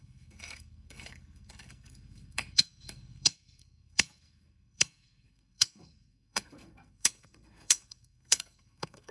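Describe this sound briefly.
Machete blade chopping into wood on a wooden stump, splitting kindling.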